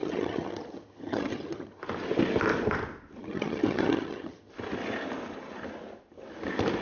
Sound effects > Objects / House appliances
250726 - Vacuum cleaner - Philips PowerPro 7000 series - Vacuum cleaner Rolling on tiled floor
7000, cleaner, Hypercardioid, MKE-600, MKE600, Powerpro, Sennheiser, Shotgun-mic, Tascam, Vacum, vacuum, vacuum-cleaner